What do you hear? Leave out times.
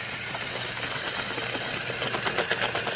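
Motorized toy trains running on plastic track: a steady whirring, rattling motor-and-wheel noise, with sharp clicks and knocks now and then.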